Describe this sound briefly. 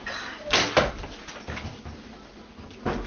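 A door being handled.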